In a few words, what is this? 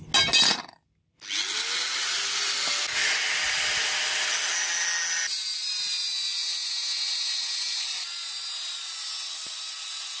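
angle grinder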